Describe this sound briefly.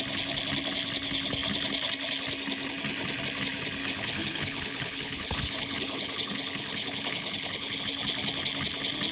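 Small electric motor driving a model oil pumpjack desk toy: a steady whir with a fast, continuous rattle from its running metal linkage.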